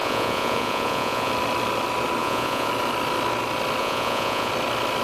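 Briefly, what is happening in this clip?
Refrigerant recovery machine running steadily, its compressor pumping refrigerant out of the air conditioner into the recovery tank: a steady machine hum with a faint whine.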